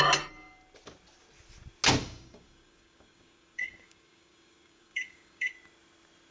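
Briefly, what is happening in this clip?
Microwave oven.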